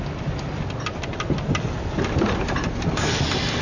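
Sasara snowplow tram car approaching on snow-covered track: a steady low rumble from its running gear with a run of sharp clicks, growing louder. About three seconds in a loud hiss sets in as its rotating bamboo brooms sweep and fling snow right beside the listener.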